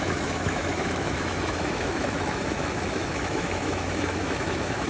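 Steady rushing hiss of running water, with no distinct events.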